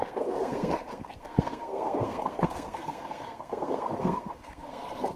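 Water sloshing and splashing in irregular swells, with a few short knocks.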